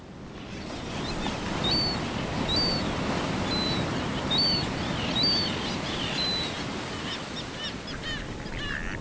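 Ocean surf with a steady rush, fading in over the first second. From about two seconds in, a bird gives short high chirps roughly once a second, and near the end denser, harsher bird calls begin.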